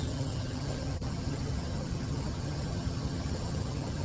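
Diesel locomotive engine running: a steady, loud, low rumble with a constant hum over it, and a single click about a second in.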